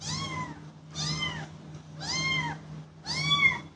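A young kitten meowing four times, about once a second, each high call rising and then falling in pitch.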